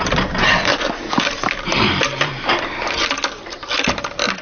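An old black desk telephone being handled: irregular clicks, knocks and rattles as the handset and base are picked up and worked to place a call.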